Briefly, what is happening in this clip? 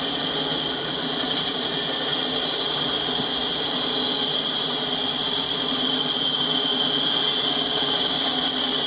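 Freight train of loaded coal hopper cars rolling past.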